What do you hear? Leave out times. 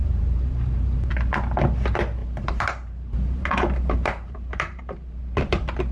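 Plastic food-container lids clicking and snapping shut.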